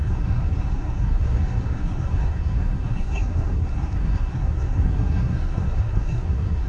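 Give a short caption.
Wind rushing over the microphone of a handlebar-mounted camera on a road bike descending fast: a loud, steady, buffeting rumble, with a faint steady hum from the bike's rolling above it.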